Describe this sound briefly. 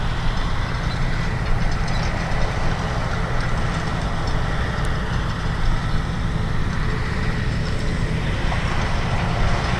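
Claas Xerion 12.650 tracked tractor running steadily under load, with the rumble and rattle of a Kelly chain disc harrow working the soil.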